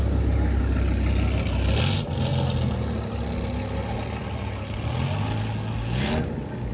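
Dodge Viper V10 engine running with a deep exhaust note. Its pitch climbs twice, about one and a half seconds in and again near the end, as it revs up.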